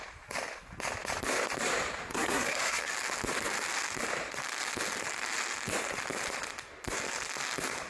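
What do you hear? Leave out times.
Superior Fireworks 'Attractive' 36-shot, 25 mm consumer fireworks cake firing.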